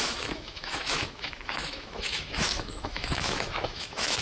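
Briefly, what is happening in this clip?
Close crackling, snapping and rustling of moss and forest litter as hands pick winter chanterelles from the ground and handle them.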